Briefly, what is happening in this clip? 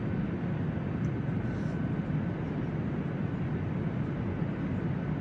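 Boeing 737 airliner cabin noise in flight: a steady, even low rush of engine and airflow noise, with a faint constant whine above it.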